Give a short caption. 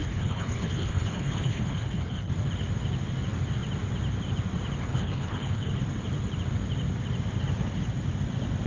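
Night insects chirping in a steady, rapidly pulsing high trill over a constant low rumble.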